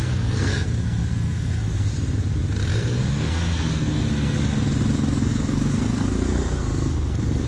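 ATV engine running as the quad rides along a dirt trail, its note rising and falling with the throttle.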